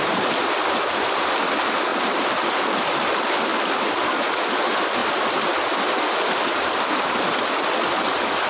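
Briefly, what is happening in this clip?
Clear, shallow river babbling over and around boulders in small rapids: a steady, unbroken rush of water.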